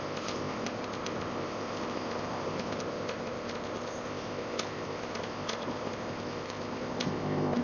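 Steady rushing open-air background noise with scattered faint crackles and clicks.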